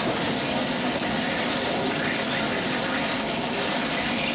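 Steady hiss of crêpes Suzette being flambéed: the liqueur flames burning and the sauce sizzling in a pan over a tableside gas burner.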